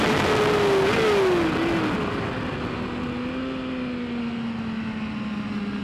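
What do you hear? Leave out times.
BMW S1000RR inline-four superbike engine at racing speed, its revs climbing and falling several times through the gears.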